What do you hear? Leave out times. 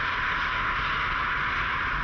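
Airbus A380-861's four Engine Alliance GP7200 turbofan engines at takeoff thrust on the takeoff roll.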